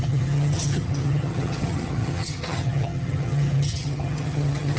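A steady low rumble runs under the scene, with plastic bubble-wrap packaging rustling and crinkling now and then as it is pulled off a dish rack.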